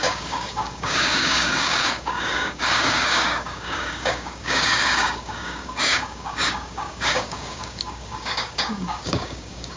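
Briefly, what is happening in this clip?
A person blowing through a tube onto wet acrylic pour paint to push it across a tile.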